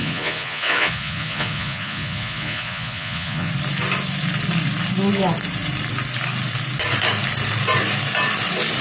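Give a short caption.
Chopped onion and garlic sizzling in a little oil in a stainless-steel pan, with a steady high hiss, while a metal spatula stirs them, scraping and clicking against the pan many times.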